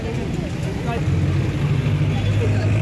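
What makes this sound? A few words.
traffic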